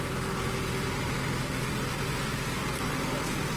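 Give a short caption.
John Deere utility tractor's diesel engine running steadily at working throttle as it tows a flatbed trailer.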